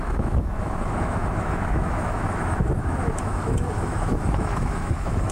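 A car driving along, its engine and tyre noise a steady, even rumble heard from inside the car.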